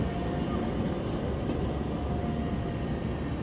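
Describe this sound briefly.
Engine and propeller of a small high-wing propeller plane running steadily as it taxis, heard from inside the cabin, with a faint whine that wavers slightly in pitch.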